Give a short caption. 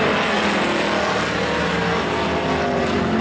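Several street stock race cars' engines running hard in a pack, revving up and easing off over and over as they circle the oval, the pitch rising and falling as the cars pass.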